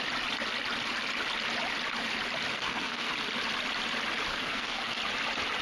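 Small mountain brook running over rocks, a steady trickling.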